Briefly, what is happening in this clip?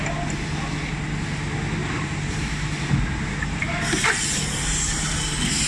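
Automatic polishing machine for melamine handle trays running: a steady motor hum under an even grinding and extraction noise.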